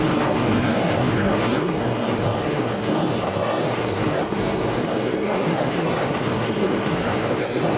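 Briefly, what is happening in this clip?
IBIS Smart-binder running in line with a Buhrs BB700, a dense, steady mechanical clatter and whir.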